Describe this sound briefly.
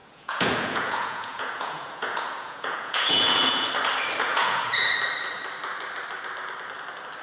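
Table tennis rallies: the plastic ball clicking off the rackets and the table in quick, uneven succession.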